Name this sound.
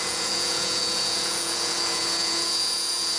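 RC helicopter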